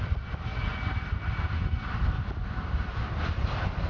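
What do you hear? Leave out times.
Boeing 787 Dreamliner's twin turbofan jet engines at takeoff power as the airliner accelerates along the runway: a steady rumble with faint whining tones above it.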